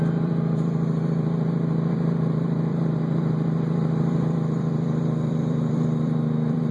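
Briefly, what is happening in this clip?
Semi truck's diesel engine running steadily at one pitch while the truck cruises, heard from inside the cab.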